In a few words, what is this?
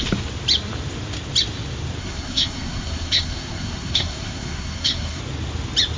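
bird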